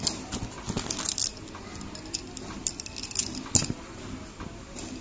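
Soft clicks and rattles of plastic stacking-point pencils being picked up and handled, their segments knocking together, with the sharpest click a little past the middle.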